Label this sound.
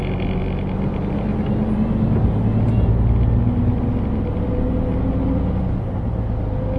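truck engine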